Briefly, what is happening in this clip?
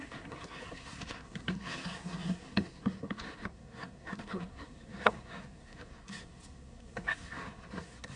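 Hands fitting hooks and buckled straps over a fabric car seat back and setting a board on them. Uneven rubbing and scraping with scattered small clicks.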